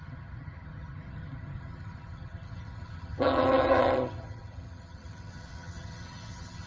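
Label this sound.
train horn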